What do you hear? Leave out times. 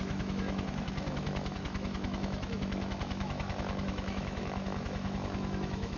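AH-1 Cobra attack helicopter running on the ground: a steady low turbine hum with the fast, even beat of its two-blade rotor.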